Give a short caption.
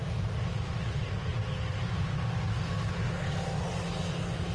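Bombardier Global 6000's twin Rolls-Royce BR700-series turbofan engines running at low power as the jet taxis and turns to line up on the runway: a steady jet hum.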